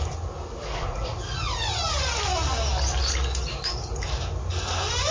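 Coconut milk trickling in a thin stream from a mesh strainer into a wok of coconut sauce.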